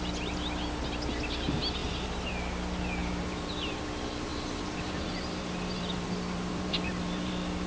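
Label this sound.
bird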